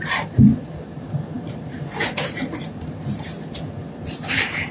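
Small scissors snipping through cardstock in a few short, quiet snips, with light paper handling as the piece is turned to follow the cut line.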